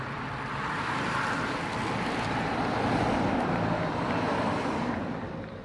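Race convoy car passing close on a road: engine and tyre noise swell and then fade away near the end, over a steady low engine hum.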